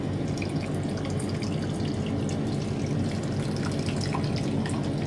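Hot noodle-cooking water draining in a thin, steady stream from an instant-noodle cup into a plastic bowl, with small splashes as the stream hits the water in the bowl.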